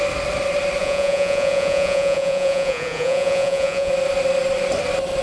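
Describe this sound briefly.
Quadcopter's four brushless motors (T-Motor F40 II, 2400 kV) spinning 5-inch props, a steady whine heard from the onboard camera.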